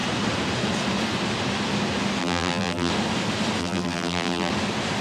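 Freight train of loaded ethanol tank cars rolling past on the rails, a steady, even rolling sound with no horn or sharp clanks.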